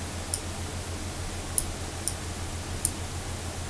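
Four faint computer mouse clicks, spaced irregularly about a second apart, over a steady low hum.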